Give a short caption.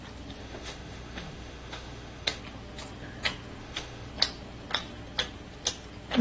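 Close-miked mouth sounds of chewing sticky glutinous rice cake (chalddeok): faint, irregular wet clicks.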